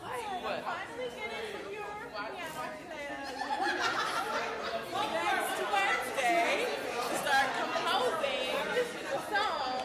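Several people talking at once: an overlapping chatter of voices, a little louder in the second half.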